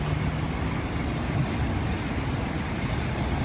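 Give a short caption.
Motor vehicle engine idling.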